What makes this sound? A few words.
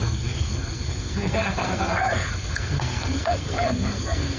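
puppy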